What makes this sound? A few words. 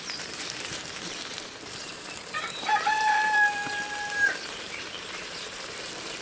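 rooster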